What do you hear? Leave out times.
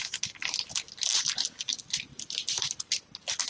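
Trading-card pack wrapper crinkling as it is torn open by hand: a steady run of short, irregular crackles.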